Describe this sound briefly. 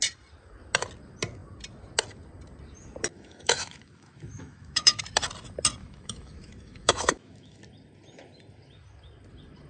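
Metal spoon and fork clinking and scraping against china plates and a serving tray as fried rice is dished out.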